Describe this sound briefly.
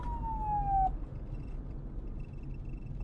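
Fire truck siren wailing.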